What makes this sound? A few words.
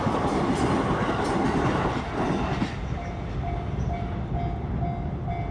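level crossing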